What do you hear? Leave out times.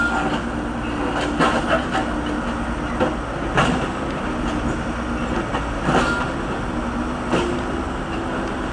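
Case backhoe's diesel engine running steadily, with a few sharp metal clanks from the bucket and boom linkage as it digs.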